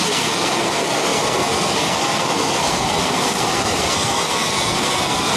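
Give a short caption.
Steady rushing of ocean surf and wind outdoors, with no distinct events.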